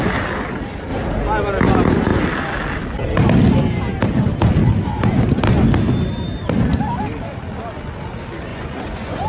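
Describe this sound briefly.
Fireworks display.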